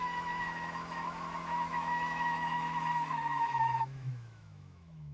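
Car doing a burnout: the engine is held at steady high revs while the spinning tyres squeal in one steady high tone. About three and a half seconds in, the squeal stops abruptly and the engine revs fall away.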